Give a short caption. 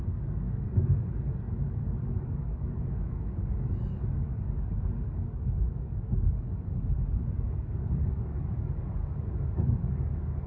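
Steady low road and engine rumble of a car at highway speed, heard from inside the cabin, with a few brief thumps along the way.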